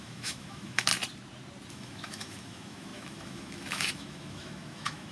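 A knife cutting and scraping into the tough, dry husk of a large fresh bamboo shoot, making a few short crisp cracks, with a longer rasping tear about four seconds in as a husk sheath is pulled away.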